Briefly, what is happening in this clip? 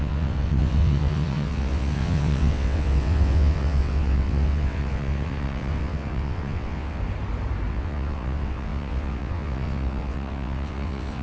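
Steady city road traffic, cars and buses driving around a roundabout with continuous tyre and engine noise.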